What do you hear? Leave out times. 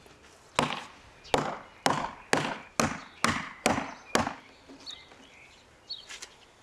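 Knife scraping scales off a large whole fish on a wooden table. It starts as a run of sharp quick clicks.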